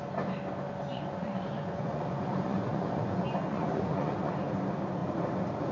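JR West 221 series electric train with field-added excitation control running along the line: a steady low hum of motors and wheels with a thin steady tone above it, growing gradually louder.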